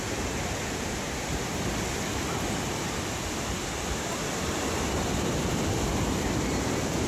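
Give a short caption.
Ocean surf breaking on a sandy beach.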